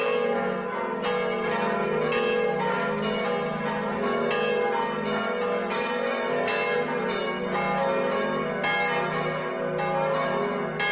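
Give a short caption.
Five swinging bronze church bells of the Utrecht Dom tower (Agnes minor, Kruisklok, Benignus, Adrianus and Jezus Maria Johannes) ringing together, heard up close in the bell chamber. Their strikes overlap in an unbroken, irregular stream over a steady deep hum.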